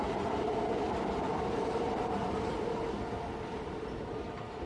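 A train passing: a steady rumbling rush with a few steady tones above it, slowly fading.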